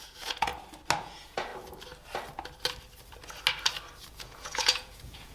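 Hard plastic motorcycle rear fender pieces and their wiring being handled and set down on a wooden workbench: irregular clicks and knocks, the loudest right at the start.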